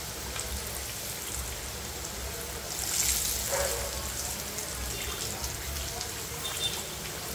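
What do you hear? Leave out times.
Stuffed puris deep-frying in hot oil in a wok: a steady, soft sizzle.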